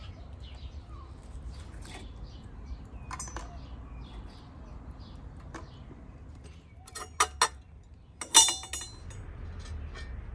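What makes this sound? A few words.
pouring water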